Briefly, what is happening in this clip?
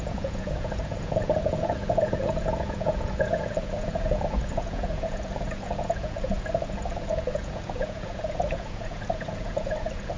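Steady running, trickling water, heard muffled underwater in a garden fish pond.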